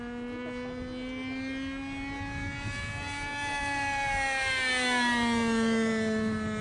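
RC model Messerschmitt Me 163 Komet flying past with its motor and propeller running steadily. The hum grows louder as the plane comes near, peaks about five and a half seconds in, and drops in pitch as it passes.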